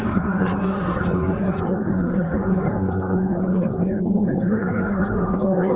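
Steady in-flight drone inside a KC-135R tanker's boom pod: engine and airflow noise rushing evenly, with a low steady hum underneath.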